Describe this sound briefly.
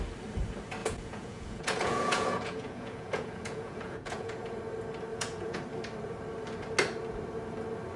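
Epson WorkForce WF-7820 all-in-one scanning a page fed through its automatic document feeder.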